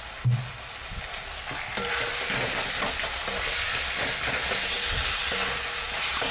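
Wooden spatula stirring and scraping a thick eggplant bharit with fried Bombay duck around a metal kadhai, the mix sizzling in the hot pan as salt is worked in. A short dull knock comes about half a second in, and the stirring and sizzle grow louder from about two seconds in.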